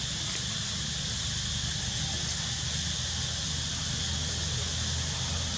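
Steady outdoor ambience: an even hiss with a constant high drone and a low rumble, broken only by a couple of faint clicks about half a second and two seconds in.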